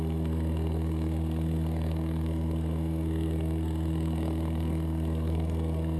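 Cessna 152's four-cylinder Lycoming O-235 engine and propeller droning steadily in cruise flight, heard inside the small cabin.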